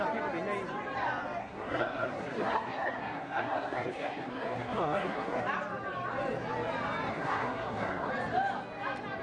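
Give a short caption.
Crowd chatter: many people talking at once across a large hall, several voices overlapping throughout.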